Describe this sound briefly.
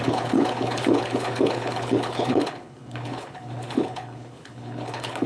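Kenmore 158.1914 oscillating-hook sewing machine running fast, doing free-motion embroidery with no presser foot fitted: a steady motor hum with a regular knock of the needle and hook mechanism.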